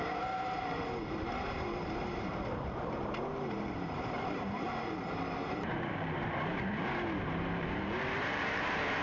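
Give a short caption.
Sprint car engine at racing speed, heard from on board, its revs repeatedly rising and falling as the throttle comes on and off, over a steady rush of wind and dirt.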